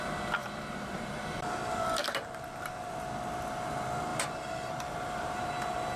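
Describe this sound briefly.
Log splitter's motor humming steadily while its wedge splits oak logs.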